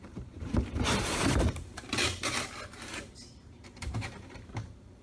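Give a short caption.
Cardboard boxes being handled.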